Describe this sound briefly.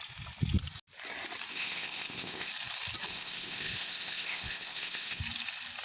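Cubed potatoes sizzling as they fry in hot oil in an iron kadai, with a metal spatula scraping and stirring them now and then.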